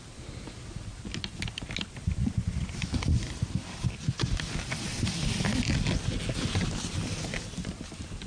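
A cat rubbing and nuzzling against the camera, its fur brushing and bumping the microphone: uneven rustling and soft thumps with scattered sharp clicks.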